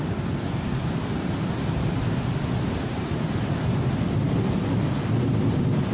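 Steady hiss of a thunderstorm's rain with low rolling thunder under it. A rumble fades out at the start, and a fainter one swells about five seconds in.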